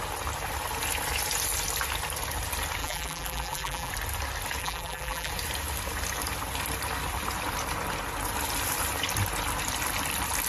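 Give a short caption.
Flour-coated chicken pieces deep-frying in hot oil.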